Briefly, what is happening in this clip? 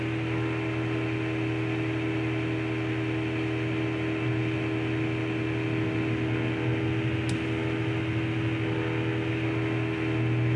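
Steady electrical hum with a background hiss, and a few faint clicks.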